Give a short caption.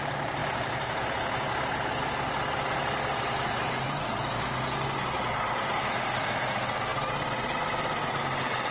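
A 2019 Pierce Arrow XT tower ladder fire truck's diesel engine runs loud and steady as the truck pulls out of the station, with a few short tones and air-brake sounds along the way.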